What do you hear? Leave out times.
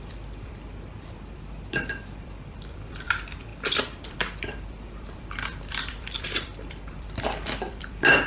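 Irregular clicks, cracks and clinks of eating cooked crabs by hand: shells cracking and snapping apart, and glass and ceramic dishes knocking against each other and the table, some clinks ringing briefly.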